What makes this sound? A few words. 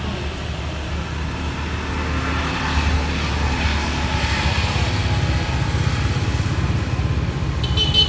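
traffic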